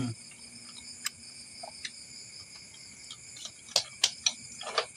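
Crickets chirring in a steady high trill, with a few sharp clicks scattered through it, the loudest about four seconds in, and a brief low voice sound at the very start.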